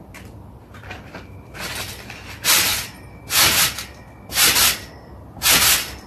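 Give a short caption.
A person bouncing on a backyard trampoline.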